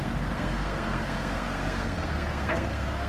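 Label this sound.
telehandler engine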